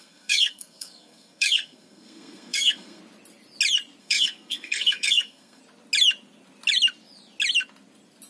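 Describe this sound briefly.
Parakeet chirping.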